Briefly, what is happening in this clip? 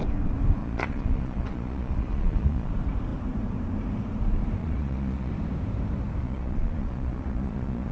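Steady low rumble of engine and traffic noise.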